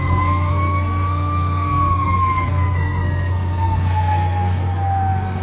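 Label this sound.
siren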